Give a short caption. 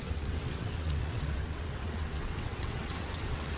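A steady low rumble, like a vehicle engine running.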